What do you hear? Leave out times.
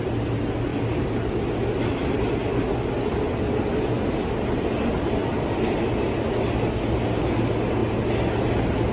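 R160 subway car running underground, heard from inside the car: a steady rumble of wheels on rail with a constant low hum under it.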